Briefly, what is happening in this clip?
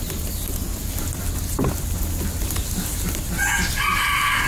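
Baby rabbits gnawing kernels off a corn cob, a steady run of small crunching clicks.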